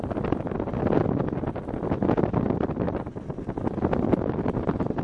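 Motorcycle riding along a gravel track: engine and tyre noise mixed with wind buffeting on the microphone, with a brief drop in level about three and a half seconds in.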